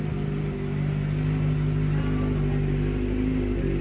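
A vehicle engine running at a steady, held speed, its pitch wavering a little near the end.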